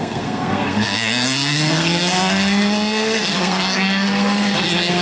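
Subaru Impreza rally car's flat-four engine accelerating hard, rising in pitch for about three seconds and then holding steady at high revs.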